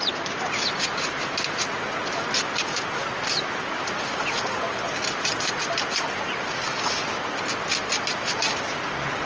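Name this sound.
rooster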